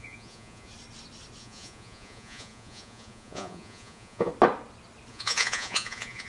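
Small painted steel brackets clattering as they are put down on a metal table top, with one loud knock about two-thirds of the way through. Near the end comes a quick rattling run of clicks as an aerosol spray paint can is picked up and shaken, its mixing ball knocking inside.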